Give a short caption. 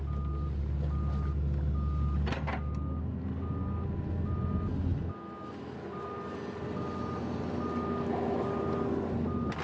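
Doosan wheeled excavator with its diesel engine running.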